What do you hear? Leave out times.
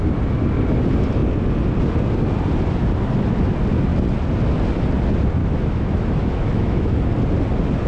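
Steady wind buffeting the microphone of a moving scooter, with a vehicle engine running underneath.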